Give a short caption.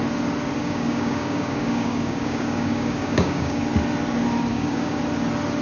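A steady low mechanical hum from an appliance or fan.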